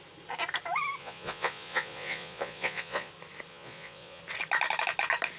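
Oats being scraped and knocked out of a plastic container into a ceramic bowl: scattered clicks and knocks, then a quick run of rapid taps just before the end.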